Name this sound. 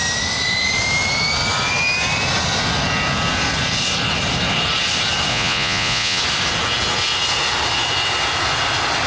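jet engine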